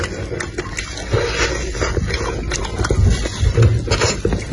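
Close-up wet chewing and lip smacking as a person eats a sauce-glazed, sticky-rice-stuffed chicken wing, with many short crackling clicks.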